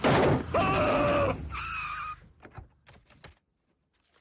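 Police car braking hard to a stop with its tyres screeching, two sustained squeals over the engine, followed by a few light clicks and knocks.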